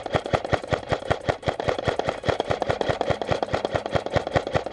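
Airsoft electric rifle (Double Bell 807 SCAR-H AEG) firing one long full-auto burst, the gearbox cycling in an even, rapid rhythm of about seven shots a second.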